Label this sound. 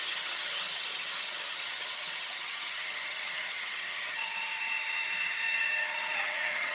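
model train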